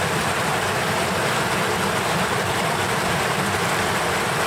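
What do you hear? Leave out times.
Small mountain stream rushing over rocks in a steady, unbroken wash of water noise.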